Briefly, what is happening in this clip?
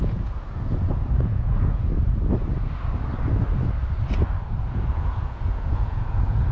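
Wind buffeting the camera's microphone: a loud, steady low rumble with constant flutter.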